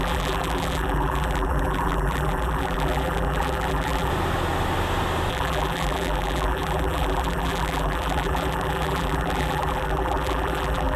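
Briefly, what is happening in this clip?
Single-engine light aircraft's engine and propeller running steadily, a constant drone with a low hum, heard from inside the cockpit.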